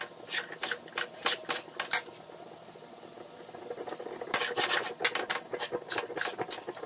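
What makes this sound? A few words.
wok stirring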